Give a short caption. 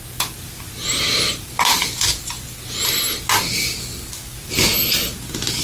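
A small screwdriver prying and scraping along the seam of a plastic Wemo smart-plug case, working its snap clips loose. Faint scrapes are broken by a few sharp plastic clicks.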